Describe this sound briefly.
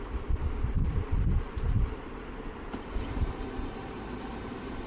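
HP LaserJet M1136 MFP laser printer switched on and starting up.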